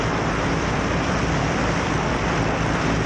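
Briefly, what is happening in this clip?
Legal Eagle ultralight's flat-twin engine and pusher-style propeller running steadily in cruise flight, a constant engine hum under a heavy rush of air.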